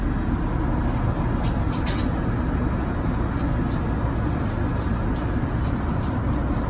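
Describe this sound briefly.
Steady low rumble of an Airbus A380-800 cabin in flight: engine and airflow noise. A few short clicks stand out over it.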